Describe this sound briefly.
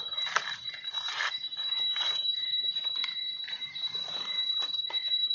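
Dry leaf litter and twigs crackling and rustling underfoot and under a knife blade as a wild mushroom is dug out of the forest floor: a string of short crunches and clicks. A steady high-pitched whine runs underneath throughout.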